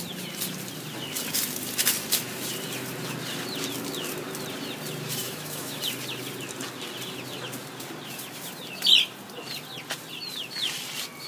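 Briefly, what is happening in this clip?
Birds chirping in a steady string of short, falling notes.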